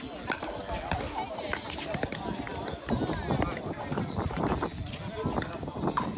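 Pickleball paddles hitting a hard plastic ball in a fast exchange: four sharp pops about half a second apart in the first couple of seconds, then the rally stops. Voices chatter underneath.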